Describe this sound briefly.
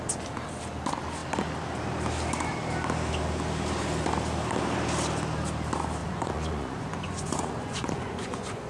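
Tennis ball struck with a racket and bouncing off a practice wall and the hard court.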